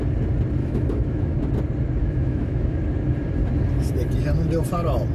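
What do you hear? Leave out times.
A truck's diesel engine running steadily with heavy road rumble, heard from inside the cab while driving.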